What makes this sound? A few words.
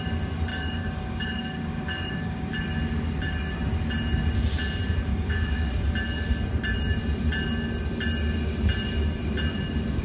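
train horn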